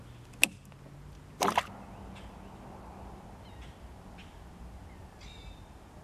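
Handling noise as a tenkara rod is cast from a plastic kayak: a sharp click, then about a second later a brief, louder knock and rustle. After that comes quiet open-air background with a few faint bird chirps.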